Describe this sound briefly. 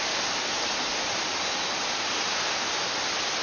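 Automatic car wash's high-pressure water jets spraying over a pickup truck.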